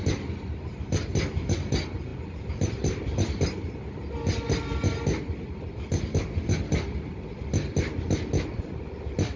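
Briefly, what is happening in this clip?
Open goods wagons of a long freight train passing close at speed.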